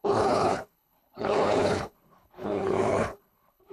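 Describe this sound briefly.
Grizzly bear growling and roaring: first a run of short, soft grunts with one louder growl.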